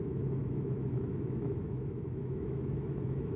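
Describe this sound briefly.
Steady, loud cabin noise of an Airbus A220-300 in flight, heard from a window seat: the rumble of its Pratt & Whitney PW1500G geared turbofans and the air rushing past the fuselage, with a faint high whine.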